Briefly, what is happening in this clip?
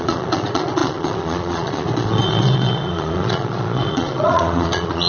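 Wire whisk beating cake batter in a glass bowl: quick, rhythmic clicking and scraping of the wires against the glass over a steady low hum.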